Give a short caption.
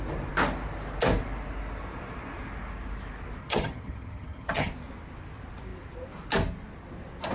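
DKW F89P gear-shift linkage being worked through the gears: a series of about eight short, sharp metallic clicks at uneven intervals as the rod and bracket move from position to position.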